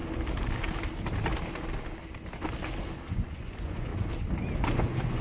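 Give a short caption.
Wind buffeting a helmet-mounted camera and mountain bike tyres rolling fast over a dirt forest trail, a steady low rumble. Several sharp knocks and rattles from the bike over bumps.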